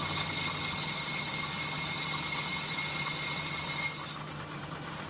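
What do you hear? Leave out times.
Metal lathe running with a motorcycle wheel hub spinning in the chuck while a boring bar cuts inside the steel bearing sleeve in its centre.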